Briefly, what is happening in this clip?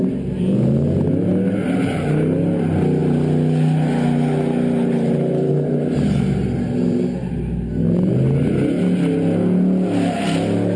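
Car engine revving hard, its pitch rising and falling again and again.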